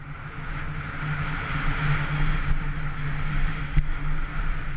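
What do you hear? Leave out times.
Wind rumbling on the microphone and skis hissing over snow during a fast downhill run.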